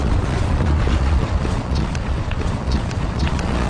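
Irregular light taps and knocks, several a second, over a low steady rumble.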